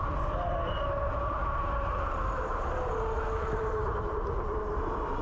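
Electric bike motor whining steadily under way, its pitch dipping slightly lower about halfway through, over heavy wind rumble on the microphone.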